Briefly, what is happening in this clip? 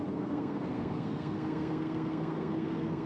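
Yamaha R6 sport bike's inline-four engine running at a steady cruise, its pitch drifting gently up and down with no sharp revs, over a steady rush of wind noise.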